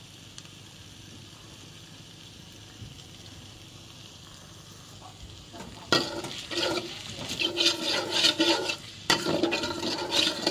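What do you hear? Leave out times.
Metal spatula scraping and tossing noodles around a hot wok, with oil sizzling underneath.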